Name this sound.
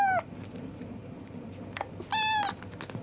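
kitten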